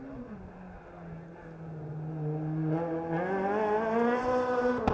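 Rally car engine revving hard as it climbs, its pitch rising and falling through the gear changes and growing steadily louder as the car approaches. A sharp click near the end.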